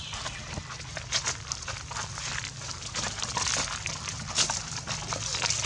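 Dry fallen leaves crackling and crunching underfoot: a dense, irregular run of short crackles.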